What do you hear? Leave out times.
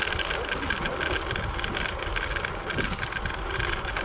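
Segway Ninebot ES4 electric scooter rolling on its solid tyres, a continuous rumble with quick, steady rattling from the hard tyres and frame vibrating over the road surface.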